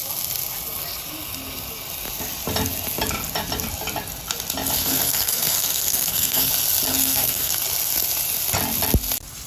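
Chopped onion and garlic being scraped off a wooden cutting board into a hot stainless-steel pan, sizzling as they land, with knocks and scrapes of the board against the pan. The sizzle grows louder about halfway through as more falls in, and a sharp knock comes near the end.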